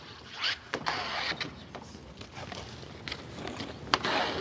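A dancer's heeled boots sliding and scuffing across a wooden stage floor, in swelling scrapes, with a sharp heel knock about half a second in and another about three and a half seconds in.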